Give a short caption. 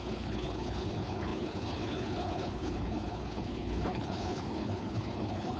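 JCB backhoe loader running steadily under load while its backhoe digs soil, with a steady whine that comes and goes and a few sharp knocks scattered through.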